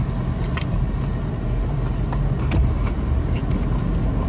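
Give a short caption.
Steady low hum of a car at idle, heard inside the cabin, with scattered small clicks and smacks of chewing and biting into a crispy fried chicken sandwich.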